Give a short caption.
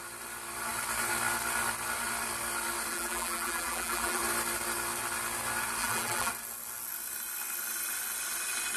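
Harbor Freight 1x30 belt sander running steadily while a hatchet's dull edge is ground on the belt.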